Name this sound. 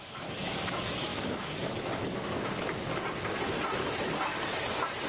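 steam locomotive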